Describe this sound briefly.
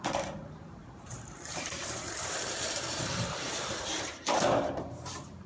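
Skateboard tricks on concrete.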